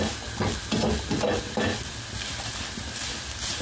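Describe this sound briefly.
A spatula stir-fries grated coconut coated in red chili paste in a hot pan, with a steady light sizzle. Irregular scrapes and knocks come as the spatula pushes and turns the coconut against the pan.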